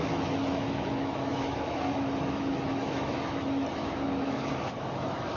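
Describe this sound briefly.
Plastic-film squeezing machine of a recycling line running: a loud, even machine drone with a steady hum through it.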